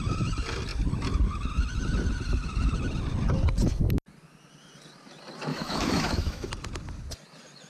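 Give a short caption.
Electric motor of a Team Associated Pro2 RC short-course truck whining as it drives on sand, its pitch rising and falling with the throttle, over heavy wind rumble on the microphone.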